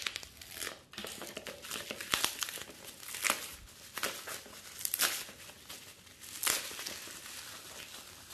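Clear plastic wrap being slit and peeled off a cardboard smartwatch box, crinkling and crackling unevenly, with some tearing.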